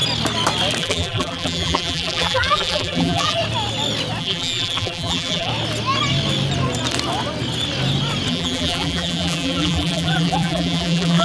East, Island - Lake Jokulsárlon with seagulls and tourists